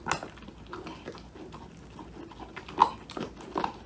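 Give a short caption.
Old English Sheepdog puppy chewing a homemade whole-quail treat: irregular sharp crunches of the treat breaking between its teeth.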